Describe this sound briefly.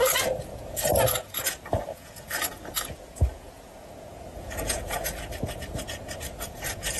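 Zebra finches at a wooden nest box: scattered faint short calls and clicks from the birds moving about, over a faint steady hum.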